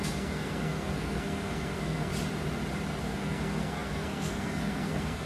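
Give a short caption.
Cabin noise inside a 2019 Nova Bus LFS city bus under way: a steady running hum with several steady tones.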